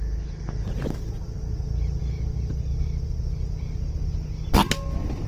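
Beeman air rifle firing once about four and a half seconds in: a sharp crack, then a smaller knock a moment later and a brief faint ring.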